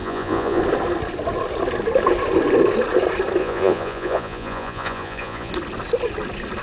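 Water splashing and trickling, swelling a little about two and a half seconds in.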